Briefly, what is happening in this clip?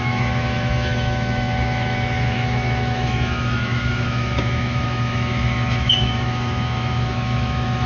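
Cordless electric pet clipper running with a steady buzz while trimming the fur on a small dog's paws and face.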